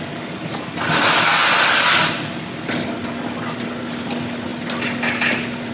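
Panel bond being laid with an applicator gun: a loud hiss lasting about a second, starting about half a second in, then a faint steady hum with scattered light clicks while adhesive beads go onto the door frame.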